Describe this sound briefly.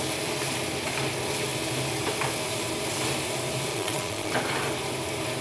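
A spoon stirring a sugary mixture cooking in a stainless-steel pot on the stove, with steady sizzling, occasional clicks of the spoon against the pot, and a steady hum underneath.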